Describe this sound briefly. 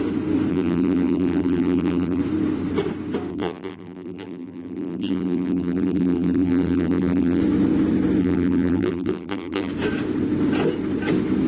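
Doosan DX225LCA crawler excavator's diesel engine running steadily under load, with irregular clanks and scrapes of the steel bucket and tracks against rock.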